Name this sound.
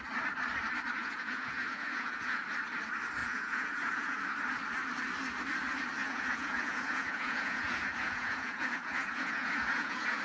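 duck flock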